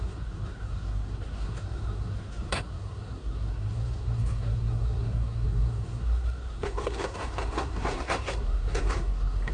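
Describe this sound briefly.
Small clicks and soft wet taps from eating and handling food, scattered over a steady low hum.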